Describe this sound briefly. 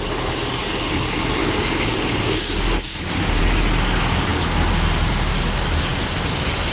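ScotRail Class 158 diesel multiple unit, two units coupled, drawing into the platform.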